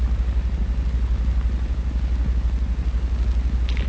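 Steady low hum with faint hiss from an old film soundtrack. Its level flutters quickly and evenly.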